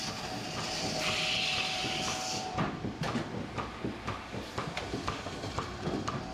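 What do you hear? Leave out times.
DeLaval milking robot at work under a cow: a steady mechanical tone and a constant run of clicks and knocks from its arm and valves.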